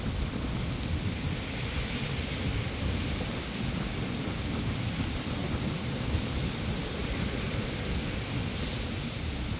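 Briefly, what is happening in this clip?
Wind buffeting the microphone in a fluctuating low rumble, over the steady hiss of surf washing onto a sandy beach.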